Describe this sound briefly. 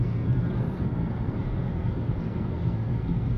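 Steady road and engine noise inside a moving car's cabin, a low, even rumble.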